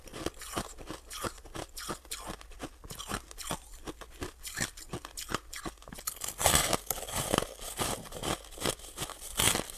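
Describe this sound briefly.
Crushed and shaved ice being bitten and chewed: a steady run of crisp crunches.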